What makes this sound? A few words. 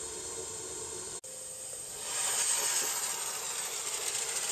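model steam locomotive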